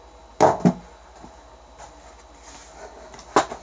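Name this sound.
boot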